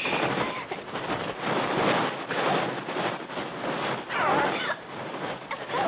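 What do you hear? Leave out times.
A flock of birds: a dense rush of many flapping wings with shrill, wavering cries rising and falling in loudness.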